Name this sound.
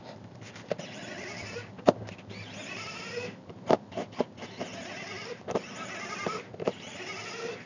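electric screwdriver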